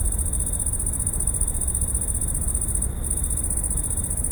and night creature sounding dry leaves behind walnut tree
Maribor, Slovenia, 8 August 2013